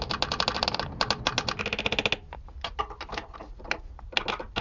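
Rapid metal-on-metal tapping of a flat-blade screwdriver against the lip of a 1970 Honda CL450's clutch-side engine case cover, giving a hollow drum-like sound as he tries to break the gasket seal, which is still holding. The taps come in a fast run for about the first two and a half seconds, then slow to scattered single taps.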